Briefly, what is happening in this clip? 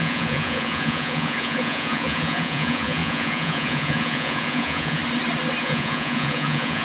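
Steady low hum with an even hiss over it: constant background room noise, with no distinct events.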